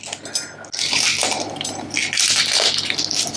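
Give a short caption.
Eggshell crackling and tearing away as a cooked soft-boiled egg is peeled by hand, with bits of shell clinking onto a ceramic plate.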